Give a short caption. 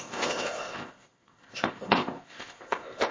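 Impact gun driving the pressure screw of a C-frame ball joint press, forcing the lower ball joint out of a Dana 30 steering knuckle. It goes in several short bursts.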